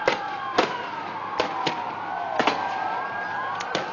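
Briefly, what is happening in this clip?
Several police vehicle sirens wailing together, overlapping and gliding up and down in pitch. About a dozen sharp bangs go off at irregular intervals through them.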